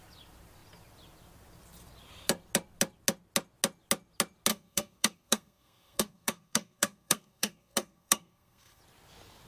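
Steel hammer rapping on a drive shaft U-joint yoke clamped in a vice, seating the new U-joint's bearing cap and snap ring. One sharp knock comes first, then two quick runs of ringing metal strikes, about four a second, with a short break between them.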